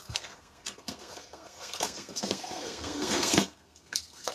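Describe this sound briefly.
Plastic packing wrap being pulled off a box and crumpled by hand: irregular crinkling and rustling with a few sharp knocks.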